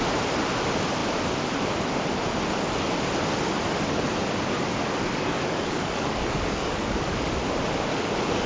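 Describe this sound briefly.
Ocean surf breaking on a beach: a steady wash of waves with no let-up.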